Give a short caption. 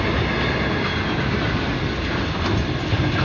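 Freight train of container wagons rolling past close by, a steady rumble and clatter of wheels on the rails.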